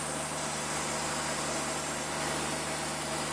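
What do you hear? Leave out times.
Portable band sawmill running, the engine drone steady under the high hiss of the band blade cutting through a log.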